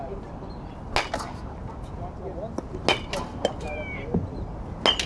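Baseball bat hitting front-tossed balls: three sharp cracks about two seconds apart, each followed by a few fainter clicks.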